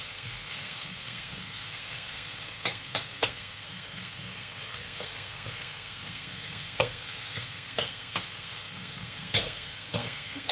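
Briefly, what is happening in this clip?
Minced pork sizzling in a hot black iron wok over high heat while it is stir-fried with a metal spatula, with scattered clicks and scrapes of the spatula on the wok. The meat is at the stage of browning until it changes colour and separates.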